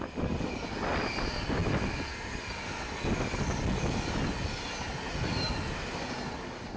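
Class 390 Pendolino electric train passing through at speed: a loud, steady rush of wheels on rail and air past the carriages, with a faint high whine now and then. It cuts off abruptly near the end.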